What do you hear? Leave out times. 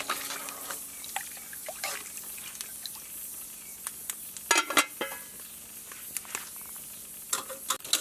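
Water poured into a large pot of simmering soup.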